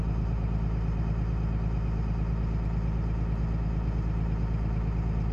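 M1078 LMTV's diesel engine idling steadily, heard from inside the cab.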